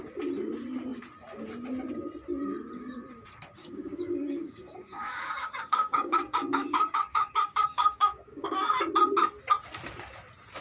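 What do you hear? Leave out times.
Domestic pigeon cooing softly and repeatedly in its nest while its squabs, reaching to its beak to be fed, give rapid pulsed squeaky begging calls in two longer bouts.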